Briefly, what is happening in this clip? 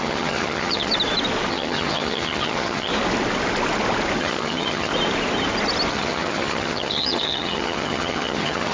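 Birds chirping a few times.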